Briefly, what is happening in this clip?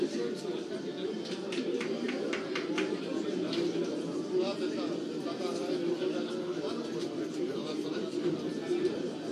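Indistinct murmur of many voices with scattered sharp clicks, no single speaker standing out.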